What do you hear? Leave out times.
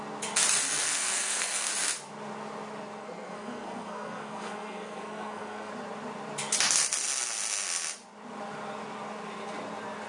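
MIG welder plug-welding a steel dogleg panel onto a VW bus cab.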